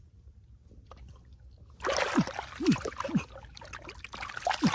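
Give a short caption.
Water splashing and sloshing, as when hands churn shallow water while groping for fish.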